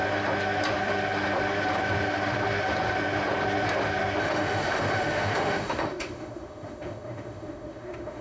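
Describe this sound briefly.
Hotpoint WF250 washing machine in its wash phase.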